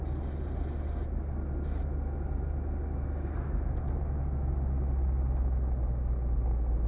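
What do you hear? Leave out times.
Car driving, its engine and tyre noise heard from inside the cabin as a steady low rumble.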